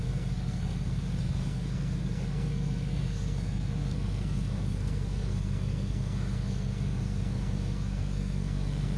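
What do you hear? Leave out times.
Porsche Panamera Turbo's twin-turbo V8 idling steadily, a deep even rumble through its exhaust with no revving.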